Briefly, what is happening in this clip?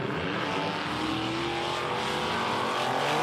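Several drift cars running on the track at once, their engines revving up and dropping back at overlapping pitches over a steady rush of noise.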